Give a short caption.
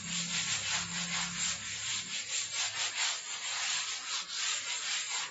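A cloth duster rubbing across a chalkboard in quick repeated strokes, wiping the chalk writing off. The sound is faint.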